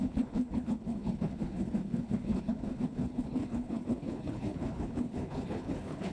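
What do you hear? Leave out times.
Steam locomotive working a train of coaches slowly past: a steady, rhythmic exhaust beat with the rumble of the train, growing louder as it approaches.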